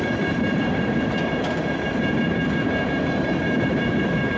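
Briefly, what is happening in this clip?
Coal train's hopper cars rolling past close by: a loud, steady rumble of wheels on the rails, with a steady high-pitched ringing tone over it.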